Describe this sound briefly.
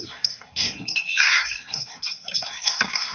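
Crows cawing: several harsh calls.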